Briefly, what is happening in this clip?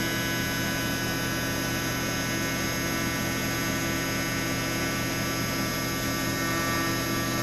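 CNC milling machine running steadily as it machines a metal scooter rim under coolant spray: a constant whine made of many steady tones over a hiss.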